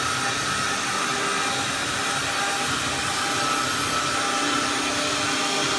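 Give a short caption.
Makita belt sander running steadily, its belt sanding across the wooden top of a slab table. A constant motor whine with noise from the belt on the wood, the pitch dipping and recovering slightly a couple of times as it is pressed into the work.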